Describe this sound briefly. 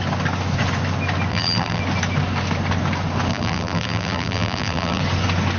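A rake of sugar cane bins on a narrow-gauge cane railway rolling past steadily, with frequent irregular clicks from the wheels and couplings over a steady low hum.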